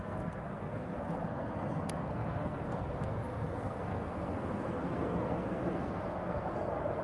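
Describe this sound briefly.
Aircraft engine noise at an airport: a steady broad rushing sound that swells and eases a few times.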